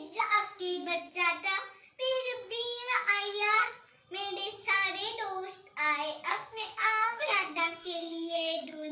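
A young child singing alone in a high voice, with no accompaniment, in short phrases that have brief breaks about one and a half and four seconds in.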